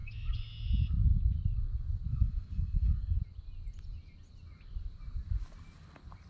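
Outdoor ambience: gusty wind rumbling on the microphone, with a bird singing a short phrase of repeated high notes about half a second in, and a faint steady high insect tone underneath.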